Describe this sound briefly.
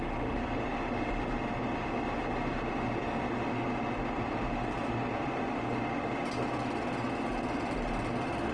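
Film projector running.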